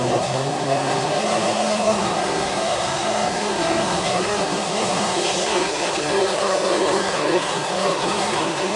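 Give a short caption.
Stock 4x4 pickup truck's engine at full throttle pulling a weighted sled down the track.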